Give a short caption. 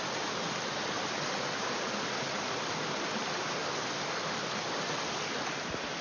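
Small mountain brook running over rocks: a steady, even rush of water.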